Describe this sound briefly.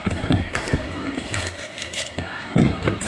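Irregular scratches, clicks and knocks from fingers picking and peeling stickers off a wardrobe door, with bumps from the handheld phone.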